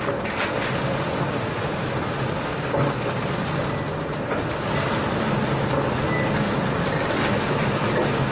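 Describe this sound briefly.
Steady rumble inside a ship's wheelhouse in a heavy storm: the vessel's low engine drone under the noise of wind and sea, with a few knocks and rattles.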